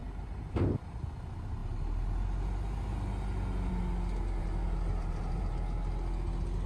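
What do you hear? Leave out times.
D20P bulldozer's diesel engine running steadily.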